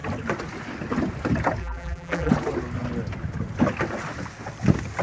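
Waves slapping and knocking against the hull of a small open fishing boat rocking on a choppy sea, in irregular splashes and thuds.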